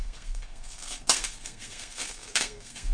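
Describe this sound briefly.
A sealed cardboard trading-card box being handled and turned over on a table: rustling and crinkling of its wrapping.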